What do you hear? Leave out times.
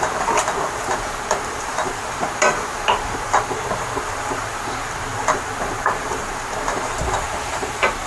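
Wooden spoon stirring a thick masala paste in a hot non-stick pan of oil: faint sizzling and scraping, with scattered sharp taps of the spoon against the pan.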